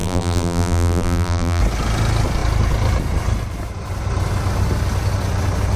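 Sonalika DI-47 RX tractor's diesel engine running with a steady low note, hauling a fully loaded trolley.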